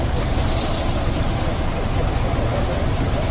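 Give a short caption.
A bus engine idling steadily, a low, even rumble, with indistinct voices of people around it.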